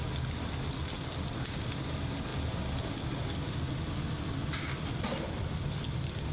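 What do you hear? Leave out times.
Thick turbot steak brushed with clarified butter sizzling steadily on a ribbed electric grill plate, over a steady low hum. A few brief knocks.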